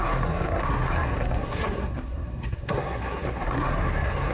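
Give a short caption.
GAZ-66 truck's engine running steadily while the truck sits stuck deep in mud, with a high, steady whine that comes and goes over the engine.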